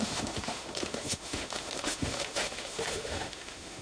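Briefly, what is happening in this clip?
Plastic sheeting on a crawl space floor crinkling and rustling under people crawling over it, with irregular sharp crackles.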